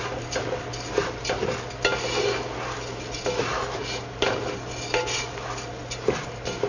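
Wooden spoon stirring dry long-grain rice around a large pot, in irregular scraping and knocking strokes against the pot, with a light sizzle as the rice toasts in the hot oil with onions and peppers before any liquid is added.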